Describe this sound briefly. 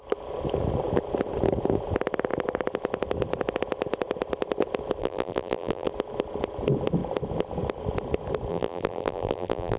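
Muffled underwater sound picked up by a camera held below the surface: a low, steady rumble with a rapid, even ticking through most of it.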